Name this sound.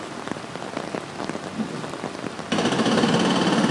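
excavator engine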